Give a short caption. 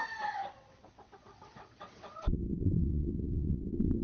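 A rooster crowing several times over most of the stretch, in drawn-out calls with pauses between them.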